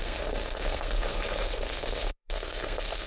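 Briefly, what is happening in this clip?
Barbecue sauce sizzling and bubbling around pork ribs in an Instant Pot Lux Mini's stainless steel inner pot on the sauté setting, with many small pops and spits: the sauce is reducing and caramelizing onto the ribs.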